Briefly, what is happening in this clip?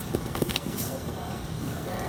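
Wrestlers drilling takedowns on a mat.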